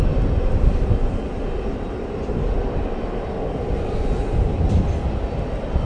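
Airport apron noise: a low, steady rumble of aircraft engines that swells and fades a little, loudest about half a second in.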